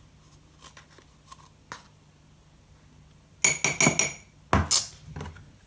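A metal measuring spoon tapped against the rim of a ceramic mug: a quick run of ringing clinks about four seconds in, followed by two duller knocks. A few faint clicks come before.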